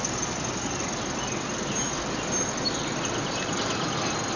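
Outdoor ambience: a steady low rumble and hiss under a continuous high-pitched insect trill, with a few faint bird chirps.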